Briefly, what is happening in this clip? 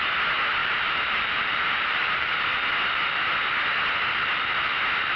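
Small quadcopter drone's motors and propellers running in flight, heard through the drone's own onboard camera microphone as a loud, steady whirring hiss.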